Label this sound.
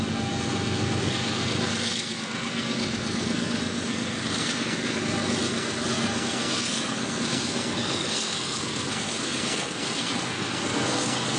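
locomotive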